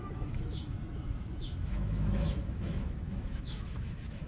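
A cloth rubbing and wiping a motorcycle's rear wheel and brake caliper, a rough scraping rustle. A bird chirps short high notes about once a second over it.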